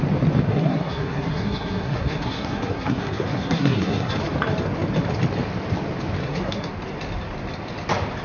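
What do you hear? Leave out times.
Loaded luggage trolleys rolling over pavement, their wheels and wire frames rattling continuously.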